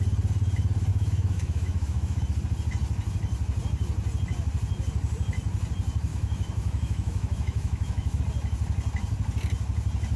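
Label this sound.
threshing machine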